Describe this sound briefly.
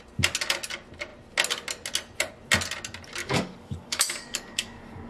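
Irregular light metallic clicks and taps of a spanner working the nut on the alternator's main wire terminal post.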